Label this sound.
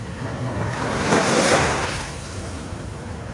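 ocean waves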